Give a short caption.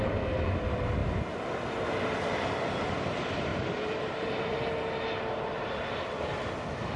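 Boeing 777-300 airliner's twin jet engines on landing approach, gear down, getting louder as it passes close by. A whining tone slowly drops in pitch as it goes past.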